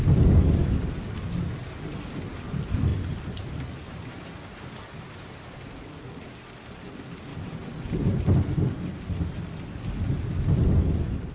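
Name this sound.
thunderstorm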